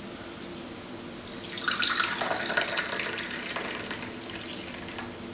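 Brewed filter coffee poured from a glass Kalita server into a small ceramic cup: a stream of liquid splashing and filling the cup, starting about one and a half seconds in and tapering off near the end, over a low steady hum.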